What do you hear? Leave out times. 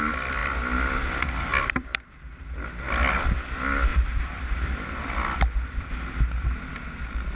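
Motocross dirt bike engine revving up and down as it is ridden over a rough dirt track, heard from a camera mounted on the bike, with wind buffeting the microphone and knocks from the bike jolting over ruts.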